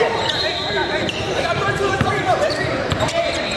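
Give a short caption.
Basketball game in a large gym: a ball dribbling and bouncing on the hardwood and sneakers squeaking, under continuous overlapping chatter and shouts from players and spectators.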